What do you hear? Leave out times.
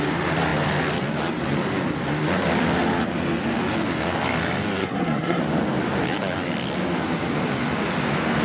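A pack of motocross bikes racing on the track, many dirt-bike engines running hard at once in a loud, continuous, dense blend of engine noise.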